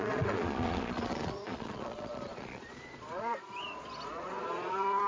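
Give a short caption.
Farm animal calls from cattle and chickens.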